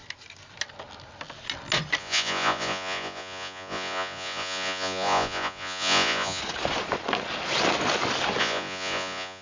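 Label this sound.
caulking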